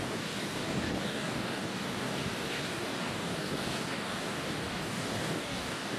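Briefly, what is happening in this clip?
River water spilling over a low weir and churning in the foaming water below it: a steady, even rush.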